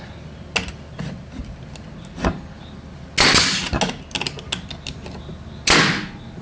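Makita pneumatic nailer fired twice, about two and a half seconds apart, driving nails into a thin board. Each shot is a sharp bang with a short trailing hiss.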